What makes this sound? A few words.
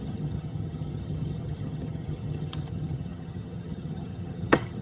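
microwave oven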